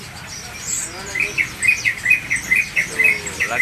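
A caged songbird chirping a rapid run of short, high notes, about five a second, starting a little over a second in.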